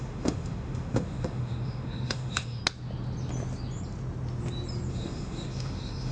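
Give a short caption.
Small birds chirping in short repeated notes over a steady low hum.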